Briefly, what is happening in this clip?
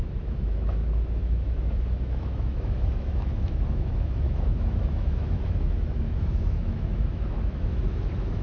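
Vehicle driving slowly on a gravel road, heard from inside.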